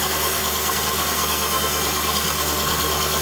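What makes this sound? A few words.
milling machine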